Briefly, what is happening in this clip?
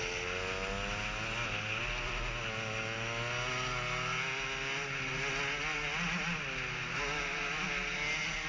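Racing kart engine heard onboard, its pitch climbing as it accelerates and dropping back as it slows for corners, over and over through the lap, with a steady rushing noise over it.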